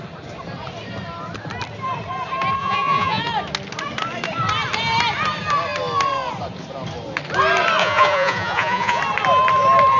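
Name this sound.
voices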